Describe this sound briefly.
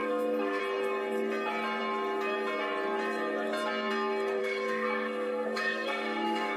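Bells of a Serbian Orthodox church pealing, several bells struck in quick, overlapping succession so that their ringing tones blend into one continuous, loud peal.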